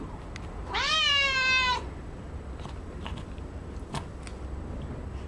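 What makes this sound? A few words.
cat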